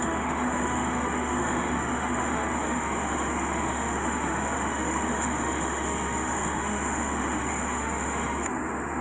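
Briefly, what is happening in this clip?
Heavy road-construction machinery running steadily.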